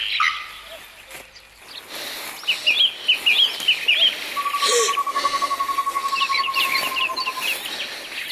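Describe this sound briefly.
Woodland birds chirping and singing, quick repeated calls throughout.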